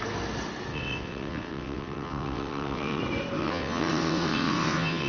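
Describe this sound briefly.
Busy city street traffic, with vehicles passing close by in two swells of road noise.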